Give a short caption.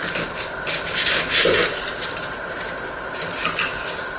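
Kitchen knife sawing through bread topped with tomato on a wooden cutting board.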